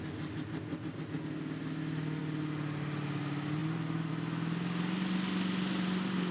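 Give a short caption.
Massey Ferguson diesel pulling tractor at full power hauling a weight-transfer sled, its engine running hard with a high whistle that climbs steadily in pitch.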